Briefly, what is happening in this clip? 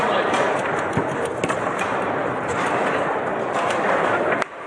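Table-football game in play: sharp clacks and knocks of the ball and rod-mounted figures over a steady din of voices in a large hall.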